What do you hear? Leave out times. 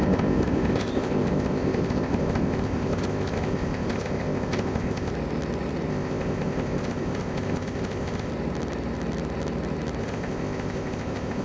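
Diesel engine of a semi truck idling steadily.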